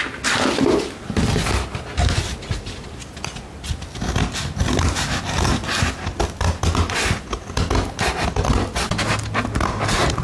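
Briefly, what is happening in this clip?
Scissors snipping repeatedly through a sheet of card, cutting out a curved shape.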